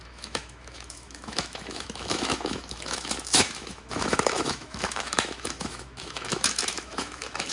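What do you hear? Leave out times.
Stiff paper wrapping and strongly stuck packing tape being worked off a parcel by hand: irregular crinkling and tearing with sharp crackles, continuing without a break.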